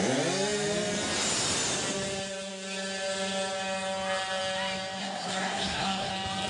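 Racing scooter engine revved in quick blips, then held at one steady high pitch for several seconds.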